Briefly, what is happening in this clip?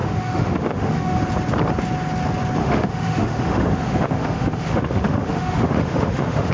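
HarbourCat ferry's diesel engines running steadily under way, with wind buffeting the microphone and a steady high whine over the engine noise.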